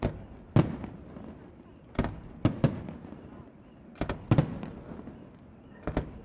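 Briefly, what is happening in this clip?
Aerial firework shells bursting.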